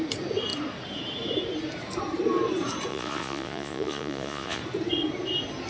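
Domestic pigeons cooing: low, throbbing coos that come again every second or two, with a few faint high chirps behind them.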